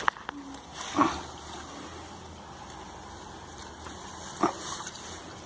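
A dog barking a few short times, the loudest about half a second in and another near the end, over a steady low outdoor background.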